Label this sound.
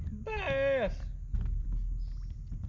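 fish splash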